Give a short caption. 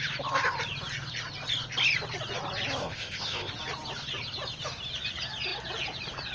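A flock of chickens clucking, with many short, high chirps overlapping throughout.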